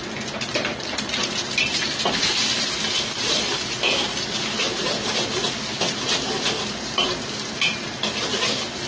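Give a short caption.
Eggs sizzling in hot oil in a wok while a metal spatula scrapes and taps against the pan, scrambling them, with frequent short scrapes over a steady sizzle.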